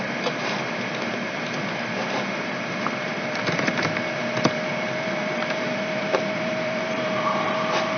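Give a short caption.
Steady hiss of background noise with a faint steady hum running through it, and a few scattered short clicks from working at a computer.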